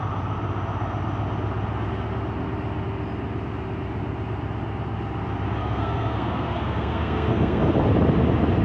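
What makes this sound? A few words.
diesel train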